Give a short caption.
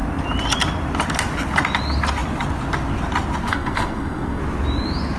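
Plastic clicks and snaps from the 2009 G.I. Joe Steel Crusher toy's rotating gun turret and spring-loaded missile launcher being handled.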